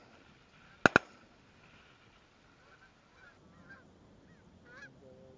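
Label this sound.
shotgun; geese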